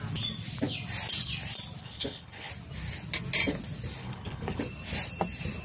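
Steel spoon clinking and tapping against steel bowls, plates and an iron kadai as whole spices are put into the dry pan. It is a loose series of sharp metallic clinks, the two loudest about one and a half seconds in.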